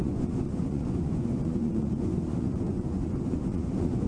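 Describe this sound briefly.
Whitewater of Brooks Falls and the rapids below rushing steadily: a loud, even, deep rush of falling water with no breaks.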